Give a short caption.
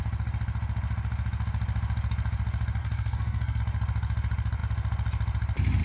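Ursus C-330M tractor's two-cylinder diesel engine running steadily under load while pulling a plough.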